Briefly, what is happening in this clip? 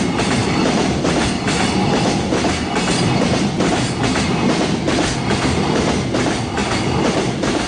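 Container wagons of a long freight train passing at speed, the wheels clattering loudly and rapidly over the rail joints.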